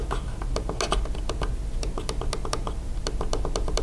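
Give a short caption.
Forward and back thumb buttons of the Keychron M6 ergonomic wireless mouse clicked over and over, a run of small plastic clicks, some louder than others: its side-button click sound is inconsistent.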